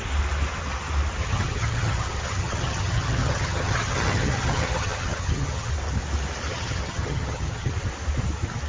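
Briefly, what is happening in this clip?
Wind buffeting the microphone, a low uneven rumble that runs on throughout, with the sea washing against the rocks in the background.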